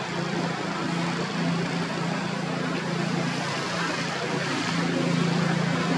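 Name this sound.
engine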